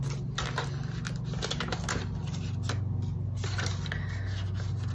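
Rustling and crinkling of Canadian polymer banknotes and the binder's envelope pages being handled by hand, with scattered small ticks. A steady low hum runs underneath.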